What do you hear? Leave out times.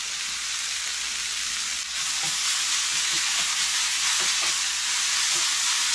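Swiss chard and garlic frying in oil in a pan, a steady sizzle.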